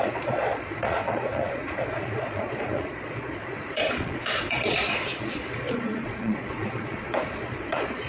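Metal palette knife clinking and scraping against a bowl and the metal cake turntable while whipped cream frosting is spread. Scattered light taps, with the sharpest clinks about four and four and a half seconds in.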